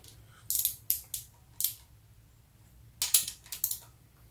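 Metal clicking and scraping of a wrench working the bolts of a piston stop as it is unbolted from the cast-iron deck of a Datsun L28 straight-six block, in two short clusters, about a second in and again past three seconds.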